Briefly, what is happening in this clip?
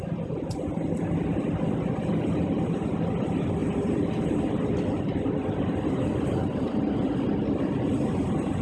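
Steady cabin noise of a jet airliner descending, heard from inside the cabin: the drone of the engines and air rushing past the fuselage, with a faint steady hum running through it.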